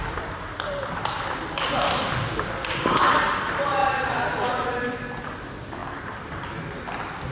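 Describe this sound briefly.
Table tennis ball clicking sharply off the bats and table during rallies, a string of quick clicks with gaps between points.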